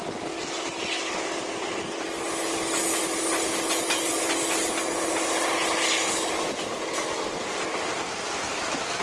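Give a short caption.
Chihuahua al Pacífico (Chepe) passenger train running along the track, its wheels clacking over the rail joints.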